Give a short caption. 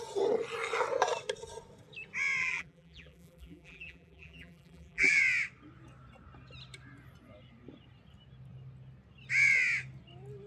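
Metal ladle stirring and scraping through cooked rice in an aluminium pot, with knocks against the rim, as jaggery is mixed into the rice.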